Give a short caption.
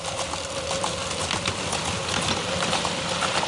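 Miniature-gauge steam locomotive and its train of passenger carriages running past, getting steadily louder as it approaches, with sharp irregular clicking and clattering of wheels on the track.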